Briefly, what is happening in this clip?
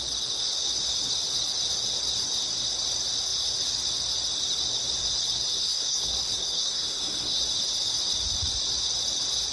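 Crickets chirring in a dense, unbroken chorus, a steady high shimmer with a faint even pulse. A few faint low thumps come and go underneath.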